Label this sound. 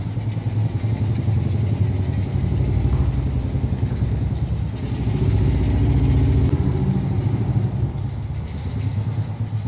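moped engine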